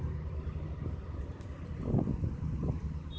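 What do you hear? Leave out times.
Road traffic.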